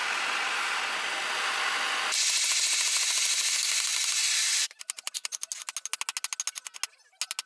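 Hand-held gas torch hissing steadily on a metal piece clamped in a bench vise. Partway through, fast light hammer taps start over the hiss. Then the hiss stops and the metal-on-metal tapping goes on alone at about ten taps a second, with a short second run of taps near the end.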